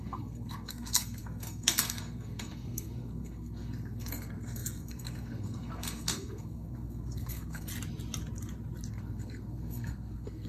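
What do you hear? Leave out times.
A German Shepherd nosing and licking at treat crumbs on a tile floor: scattered small clicks and taps over a low steady hum.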